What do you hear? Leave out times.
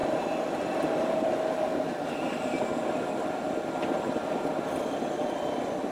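Electric train running on the rails, heard from the driver's cab: a steady rolling rush with a faint whine that slowly rises in pitch.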